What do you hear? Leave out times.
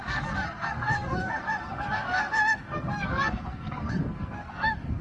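A flock of geese honking continuously, many calls overlapping.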